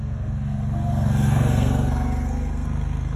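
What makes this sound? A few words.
vehicle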